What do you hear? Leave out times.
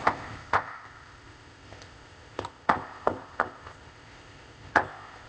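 Table tennis ball clicking off the racket and bouncing on the table during short serves.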